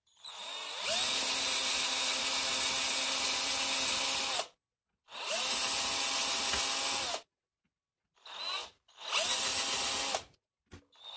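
Handheld power drill with a twist bit drilling out a pop rivet in a PC case's sheet-metal frame, run in bursts: one long run of about four seconds, a shorter one, then three brief pulses, the motor's whine rising at the start of each.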